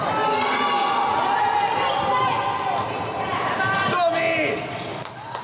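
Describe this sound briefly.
A handball bouncing on a wooden gym floor during youth handball play, with repeated thuds under continuous shouting from children and spectators. All of it echoes in a large sports hall.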